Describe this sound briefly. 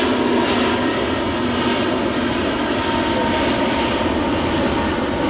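Airbus A321neo XLR's twin turbofan engines at climb power as the airliner climbs away overhead.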